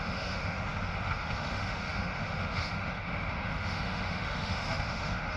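Steady low rumbling drone with a hiss over it and no distinct events: an ominous ambient sound bed of the kind laid under horror film scenes.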